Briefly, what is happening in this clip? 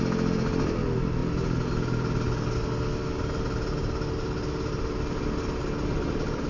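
Kawasaki Ninja 150 RR two-stroke single-cylinder motorcycle engine running under way, its pitch rising and falling as the throttle is opened and closed, over steady wind rush, with other motorcycles running close by.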